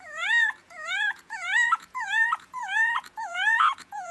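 Puppy howling: a run of short, high cries, about two a second, each dipping and then rising in pitch.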